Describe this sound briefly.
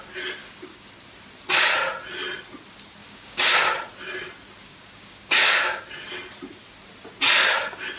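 A man breathing out hard in a sharp, forceful burst with each press of a heavy incline dumbbell set.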